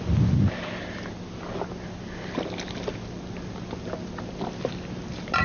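Hands kneading a damp mix of compost, seed and red clay in a plastic tub: faint crumbly rustles and small scrapes, over a thin steady hum.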